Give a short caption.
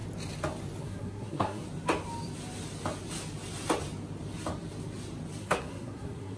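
A gloved hand kneading and turning marinated lamb steaks in a plastic basin.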